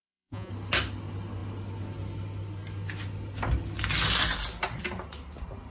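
Indoor handling noises over a low steady room hum: a sharp click about half a second in, a few lighter taps, and a brief rustling swell near the middle.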